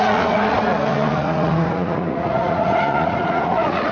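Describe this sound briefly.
Drift cars sliding through a corner: engines revving hard with wavering tyre squeal from the sliding tyres.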